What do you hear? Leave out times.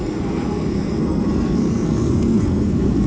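Boeing 737-800's two CFM56-7B26 turbofan engines heard from inside the cabin over the wing, spooling up to takeoff thrust.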